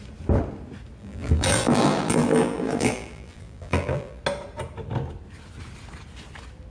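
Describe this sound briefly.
Irregular metallic clinks, clicks and knocks of tools and parts being handled on a Peugeot Vivacity 3 scooter's bare engine crankcase.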